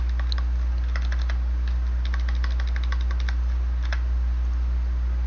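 Computer keyboard typing: several quick runs of keystrokes, then a single keystroke about four seconds in. A steady low hum runs underneath.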